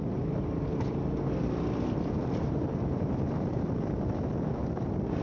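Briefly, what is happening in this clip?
1972 Ford Bronco race truck driving off-road at speed: the engine runs steadily under a dense rumble of wind and road noise, its note shifting a little in pitch now and then.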